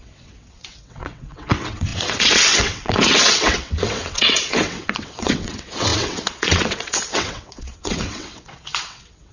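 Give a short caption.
Hands squeezing, poking and pressing a lump of glossy slime, giving wet squishing sounds in bursts separated by short pauses.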